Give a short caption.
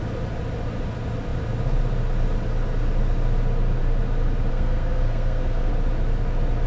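A car idling, heard from inside its cabin.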